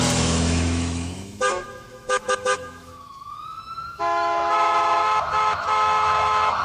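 A siren wailing slowly up and down, under sustained horn-like tones that break off and start again several times. Before the wail there is a low drone, then a few short toots about a second in.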